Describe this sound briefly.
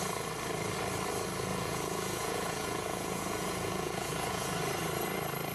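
Airbus H135 rescue helicopter's twin turbines and main rotor running at take-off power as it lifts off the pad, hovers and climbs away.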